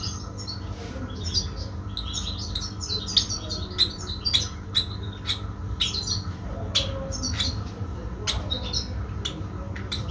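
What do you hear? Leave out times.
Young lovebird chirping: many short, high chirps at an uneven pace, with faint clicks in between.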